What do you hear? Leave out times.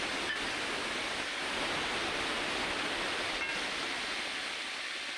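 Wet spice paste sizzling loudly and steadily in hot oil in a kadhai, with a couple of faint clicks.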